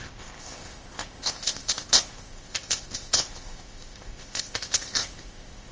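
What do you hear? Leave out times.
A knife cutting into a freshly gathered bamboo shoot.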